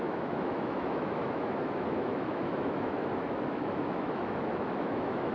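Steady rushing of whitewater in Hermit Rapid on the Colorado River, a constant even roar of churning water with no breaks.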